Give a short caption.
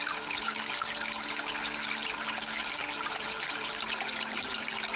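Water from a concrete-and-stone tabletop fountain trickling and splashing steadily over stones into its shallow pool, a continuous bubbling patter.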